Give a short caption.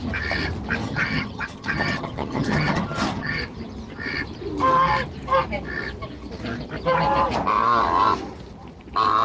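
Domestic ducks and Egyptian geese calling repeatedly in short calls.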